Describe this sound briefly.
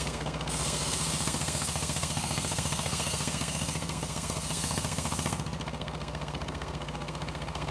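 Large engine-driven circular saw ripping a log of petai wood.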